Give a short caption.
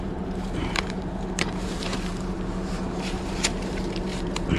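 Steady drone of a motor vehicle with road noise, a constant low hum throughout and a few short knocks and rattles.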